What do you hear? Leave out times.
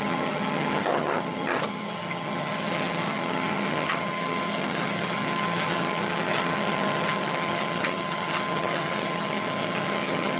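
Steady motor hum, with a set of unchanging pitches, from kitchen machinery at a naan griddle, with scattered sharp clicks and taps of a slotted metal spatula on the griddle as the naans are turned.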